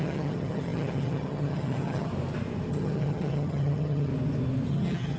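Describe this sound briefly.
Inside a Breda VLC tram in motion.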